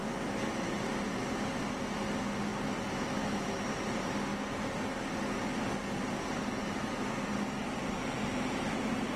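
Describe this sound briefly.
Gildemeister Twin 42 CNC lathe cutting under flood coolant: a steady wash of spraying coolant over the machine's low running hum.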